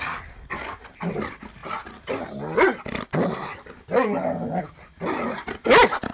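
Giant Schnauzer growling and barking in rough play, a run of uneven growls broken by sharp barks, the loudest near the end.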